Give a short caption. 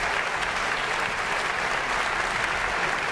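Large audience applauding in a concert hall, steady and even.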